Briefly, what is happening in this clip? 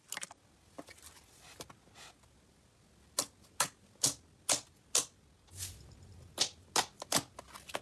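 Hands squeezing and kneading slime: a run of sharp clicking pops with softer sticky, wet squelching in between.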